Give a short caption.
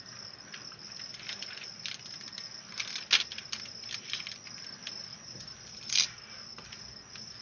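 Crickets chirping steadily, a constant high trill, under the intermittent crinkling, scraping and tapping of plastic window tint film and its liner being handled and smoothed onto wet door glass.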